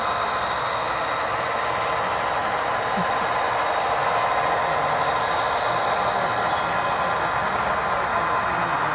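HO scale model diesel locomotives with DCC sound decoders running as two trains move past, their speakers playing steady diesel engine sound.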